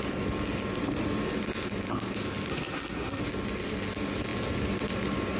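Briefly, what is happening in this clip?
Chopped onions and garlic sizzling in olive oil and butter in a nonstick frying pan. A spatula stirs them, knocking and scraping against the pan now and then.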